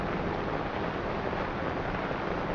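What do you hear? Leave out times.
Torrential rain falling on a city street: a steady hiss with no let-up.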